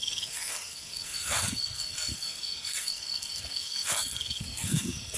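Insects, crickets or similar, trilling in forest undergrowth: a high, evenly pulsing trill that holds for several seconds. A few brief rustles and low gusts come in around it.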